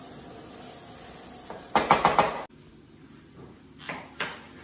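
A steady hiss of onions frying in a pan, then a quick run of about five loud knocks of a metal spoon against the pan. After a cut, a kitchen knife slices through a raw potato onto a plastic chopping board twice.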